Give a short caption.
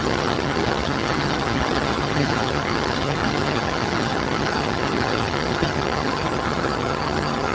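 Horizontal boring machine line-boring a row of welded steel housings on one rotating boring bar.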